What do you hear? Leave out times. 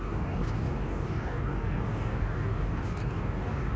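Steady roar of jet airliner cabin noise in flight, engines and airflow heard from inside the Airbus cabin, unchanging throughout, with a few faint ticks.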